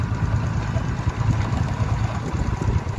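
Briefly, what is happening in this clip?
Small tracked excavator's engine running as it digs soil, a steady low hum with several sharp knocks and clanks from the bucket and arm, the loudest late on.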